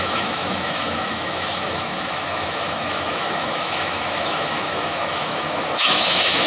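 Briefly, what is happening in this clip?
Marinated chicken pieces dropped into hot sunflower oil in a steel pot, sizzling.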